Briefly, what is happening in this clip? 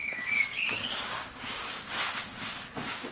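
A paper towel rubbing freshly sprayed oil across a hot steel fire plate.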